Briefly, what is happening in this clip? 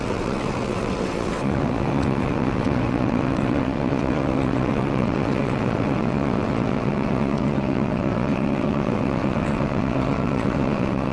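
Steady running noise of an HST (InterCity 125) train.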